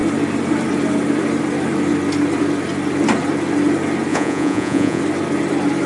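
Power liftgate of a 2007 GMC Yukon Denali closing over a steady low hum, ending in a sharp latch click a little under three and a half seconds in, with a fainter click just before it and another about a second after.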